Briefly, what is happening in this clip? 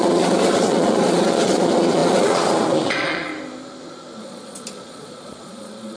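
Metal shaper running, its ram stroking the cutting tool back and forth over a metal block in the vise, with a steady gear whine.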